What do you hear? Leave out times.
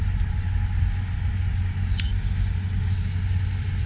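Toyota Tundra's 5.7-litre V8 idling with a steady low rumble.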